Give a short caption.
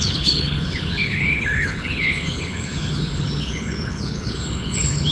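Small songbirds chirping and twittering, several calling over one another in quick trills, over a low steady hum.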